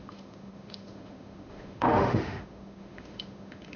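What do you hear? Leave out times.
Kitchen cooking sounds: a spoon stirring and scraping through thick meat sauce in a cast-iron pan, and pasta being tossed in a pan, with sharp knocks and clatters of utensils against the cookware.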